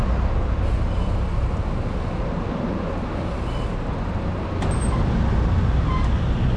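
Steady low rumble of passing road traffic mixed with wind on the bicycle-mounted camera's microphone while riding, a little louder from about four and a half seconds in, with a faint click near the same moment.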